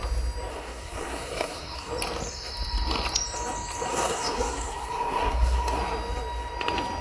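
Radio-controlled scale crawler's small electric drive motor and steering servo whining in short spurts, with scattered small clicks.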